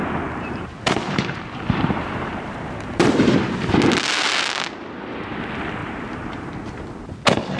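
HoneyBoom Detonator 18 canister-shell fireworks cake firing: about six sharp bangs of shells launching and bursting, the loudest about three seconds in. A hiss follows it for almost a second, and two more bangs come close together near the end.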